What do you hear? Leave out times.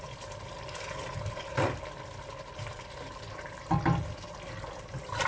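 Boiled chana dal slid from a bowl into a steel pressure-cooker pot of simmering zucchini curry and stirred in with a black spatula: wet sliding and stirring with a few sharp knocks against the pot.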